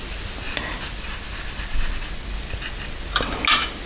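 Soft scratching of a paintbrush rubbing a dried watercolour dot on a paper dot card, a few faint strokes with the clearest one just before the end.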